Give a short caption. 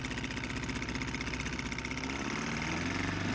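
Evinrude 35/25 two-stroke jet outboard running at low throttle just after starting.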